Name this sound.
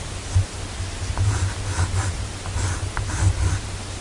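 colored pencil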